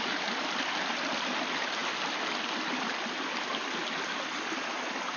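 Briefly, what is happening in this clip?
Shallow mountain stream running over rocks, a steady rushing babble.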